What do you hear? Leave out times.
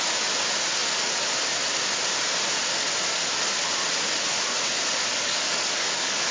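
Yudaki waterfall: white water cascading down a long rock slope, heard as a loud, steady rush of falling water.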